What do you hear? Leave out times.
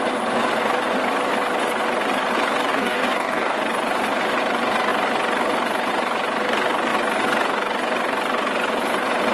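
Eurocopter AS365 Dauphin helicopter hovering low, its rotor and turbines running loud and steady, with a steady hum underneath.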